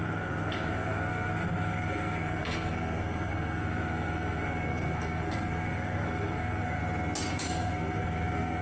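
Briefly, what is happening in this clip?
Steady electrical hum of running lab equipment with a few steady higher tones over it. A few light clicks come as a glass test jar is fitted into the instrument's holder.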